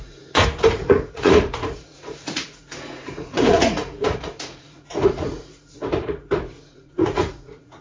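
Stainless-steel chicken plucker drum being handled and fitted back onto its base: a string of irregular metal clunks and rattles, the loudest about a second in.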